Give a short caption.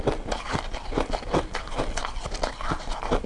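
Close-miked chewing of a layered ice bar.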